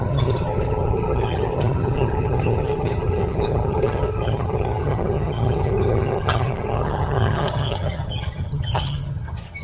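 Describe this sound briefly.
Deutz-Fahr M620 tractor engine running steadily under load while pulling a reversible plough with a packer roller: a steady low drone.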